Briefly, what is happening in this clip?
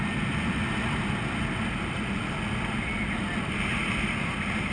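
Airflow rushing steadily over the microphone of a camera on a paraglider in flight.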